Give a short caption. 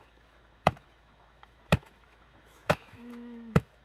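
A meat cleaver chopping into a palm fruit.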